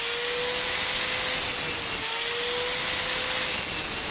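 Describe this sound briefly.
Angle grinder grinding the steel rail of a chainsaw bar clamped in a vise, taking the top of the rail off at an angle to imitate a worn bar.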